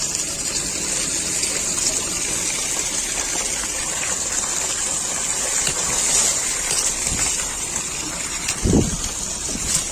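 Dry aerial roots and twigs of a weeping fig (Ficus benjamina) snapping sharply four times, with a dull rustling thump about eight and a half seconds in, over a steady high hiss.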